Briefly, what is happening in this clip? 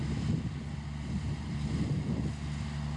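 Tractor's diesel engine running steadily under load as it pulls a seed drill, drilling maize, growing slightly louder as it approaches.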